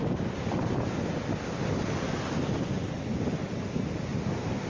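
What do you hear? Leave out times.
Ocean surf breaking and foamy water washing through the shallows, a steady rush with wind on the microphone.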